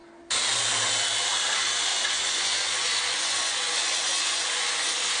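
Handheld power tool scouring loose paint off the steel smoker drum. It starts about half a second in and runs steadily, with a hard rasping noise over a low motor hum.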